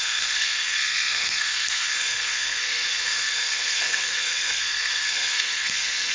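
Steady, even hiss with a faint hum. A few light metallic clicks sound over it, the loudest right at the start as the steel parts are set in place.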